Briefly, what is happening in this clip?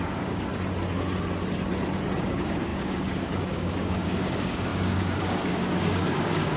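Kubota rice combine harvester's diesel engine running steadily as it cuts lodged rice in soft, boggy ground, a continuous low drone with a mechanical rattle over it.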